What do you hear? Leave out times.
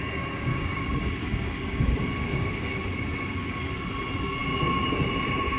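4000 class electric train running past a station platform.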